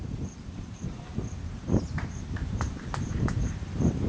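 An insect chirping in a steady high-pitched pulse about twice a second over a low rumbling background. A single dull thump comes about two seconds in, followed by a few sharp clicks.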